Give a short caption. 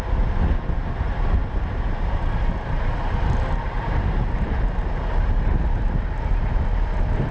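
A car driving along a snow-covered road, with a steady low rumble from the engine and tyres.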